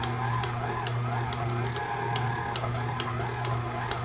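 Tilt-head stand mixer running at low speed, kneading pizza dough: a steady motor hum with a whine that rises and falls, and a regular tick two or three times a second.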